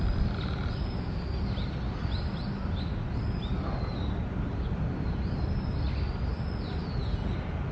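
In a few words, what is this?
bird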